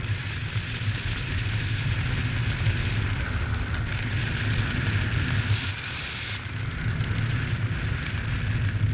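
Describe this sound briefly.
Wind buffeting the microphone of a camera carried by a skydiver flying under an open parachute canopy.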